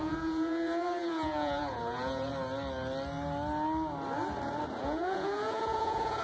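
Motorcycle engine revving up and down as the bike circles. Its pitch rises and falls, drops about two seconds in, and swings sharply near the end.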